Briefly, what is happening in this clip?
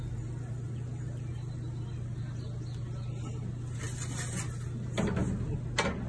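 A steady low hum, like a motor running.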